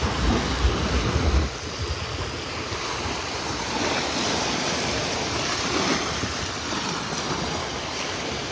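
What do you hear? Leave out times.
Small waves washing onto a shell-covered beach, the surf swelling and fading several times.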